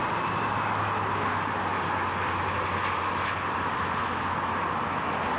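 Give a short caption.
Electric Formula Student race car driving a cone course: its motor whine rises and falls in pitch as it speeds up and slows through the turns, over a steady bed of tyre and wind noise.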